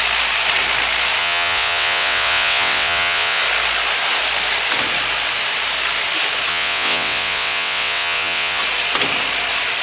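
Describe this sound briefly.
Child-resistant cap assembly and lining machine running.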